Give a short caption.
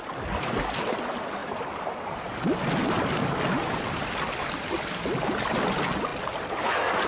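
Water splashing and lapping as a bottlenose dolphin moves at the surface while working a large salmon down its throat.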